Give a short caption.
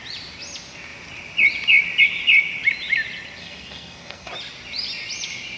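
Small birds chirping and twittering, many short rising-and-falling notes.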